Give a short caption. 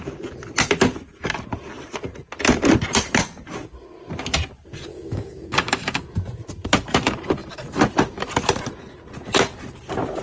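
Hard plastic bead storage trays and their small clear containers clicking and clacking as they are handled, in irregular sharp knocks, while a lid is fitted over a tray.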